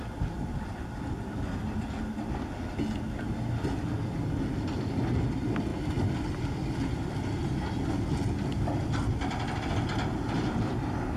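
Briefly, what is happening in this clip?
Log-loaded bulkhead flatcars of a freight train rolling past: a steady low rumble of steel wheels on rail, with a few sharp clicks and knocks here and there.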